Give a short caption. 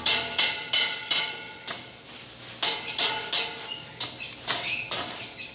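Sharp, irregular hammer strikes on a steel window-grill frame, typical of chipping slag off fresh welds.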